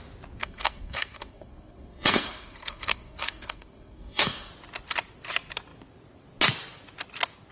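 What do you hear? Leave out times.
Suppressed rifle shots from a bolt-action rifle firing 220-grain subsonic .300 Blackout through a PWS BDE 7.62 3D-printed titanium suppressor.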